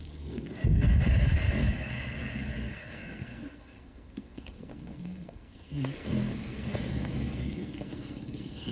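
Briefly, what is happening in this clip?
Slow, paced breathing, in through the nose and out through the mouth.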